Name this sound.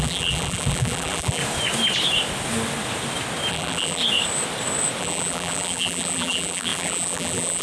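insect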